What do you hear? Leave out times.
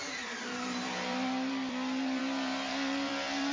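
Car engine revving steadily higher under full throttle.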